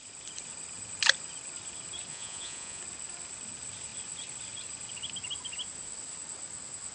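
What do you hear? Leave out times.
Insects chirring in a steady, high-pitched drone.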